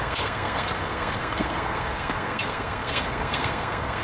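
A few short, sharp clicks or taps, the loudest about a third of a second in and others scattered later, over faint outdoor background noise.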